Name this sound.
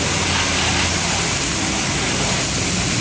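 garden hose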